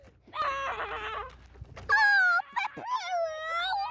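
A boy's high-pitched, wordless vocal cries: three drawn-out wails that bend in pitch, the middle one about two seconds in the loudest.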